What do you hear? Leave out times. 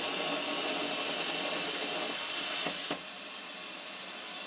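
Arcdroid robot-arm plasma torch cutting steel plate.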